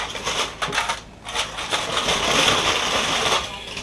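Aluminum foil crinkling and rustling as it is unwrapped, in uneven spells with short lulls.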